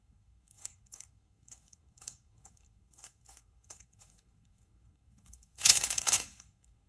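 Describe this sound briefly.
Layers of a stickerless 3x3 speed cube being turned by hand: a dozen or so separate clicking turns.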